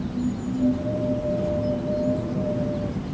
Kirkby Stephen, UK - Singing Viaduct
Multi-channel recording of Smardale Gill Viaduct, a disused railway viaduct in Smardale Gill nature reserve. The stantions on the viaduct whistle as the wind blows across them. Recorded on a sunny and windy mid May afternoon. No people around but a large raven can be heard flying around the valley. Part of a series of recordings for A Sound Mosaic of the Westmorland Dales. Peral M-s stereo mic, 2 x DPA 4060 inside two stantions, 2 x Barcus Berry contact mics on a wire mesh attached to the stantions